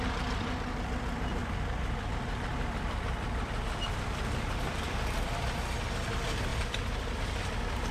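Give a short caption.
Massey Ferguson 135's 2.5-litre three-cylinder Perkins diesel engine running steadily.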